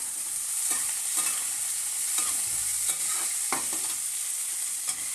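Chopped carrots, peas and onion frying and sizzling in a metal kadhai while a flat spatula stirs them. The spatula scrapes and clinks against the pan about eight times.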